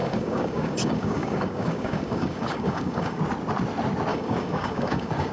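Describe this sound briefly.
Steady, fluttering rush of a paddle boat under way, water splashing and wind buffeting the microphone, with a few faint clicks.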